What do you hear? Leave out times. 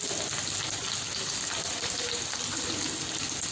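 Sliced small onions frying in hot oil in a non-stick wok.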